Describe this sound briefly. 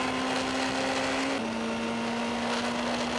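Suzuki GSX-R750 K5's inline-four engine heard onboard at speed.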